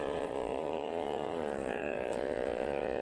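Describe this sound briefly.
Low wind rumble on the microphone of a moving bicycle.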